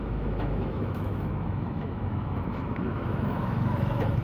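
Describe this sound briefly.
Steady road traffic noise from vehicles passing on a busy road.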